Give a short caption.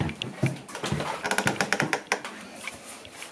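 Trail-running shoes being handled and laced: a string of short clicks, scrapes and rustles.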